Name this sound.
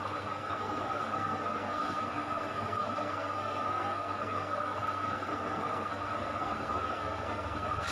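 background noise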